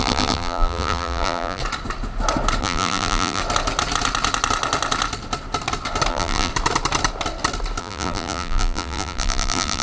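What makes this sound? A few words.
paintball marker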